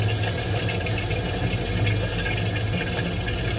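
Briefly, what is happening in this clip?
Refrigerator refrigerant-flow noise: a steady hissing and gurgling, like water running through pipes, over a low hum, as oil or refrigerant is pumped and circulated through the cooling tubes.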